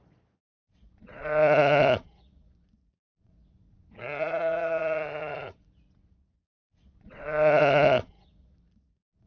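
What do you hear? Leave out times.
Steady farmyard background with a few short hen clucks.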